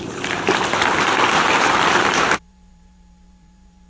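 Audience applauding, swelling over the first second, then cut off abruptly about two and a half seconds in, leaving only a faint steady electrical tone.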